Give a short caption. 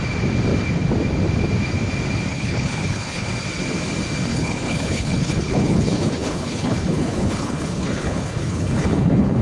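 Embraer regional jet's twin GE CF34 turbofans spooling up to take-off thrust.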